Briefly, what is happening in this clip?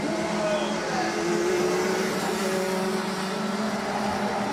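Rotax Junior Max 125 cc two-stroke kart engines racing, their pitch rising and falling as the karts accelerate and slow through the corners.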